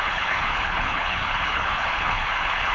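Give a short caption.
Steady rushing noise of a moving passenger train, with a low rumble underneath.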